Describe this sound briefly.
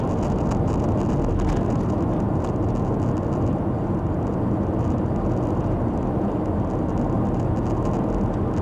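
Steady road and engine noise inside a car's cabin cruising at about 90 km/h on an open highway.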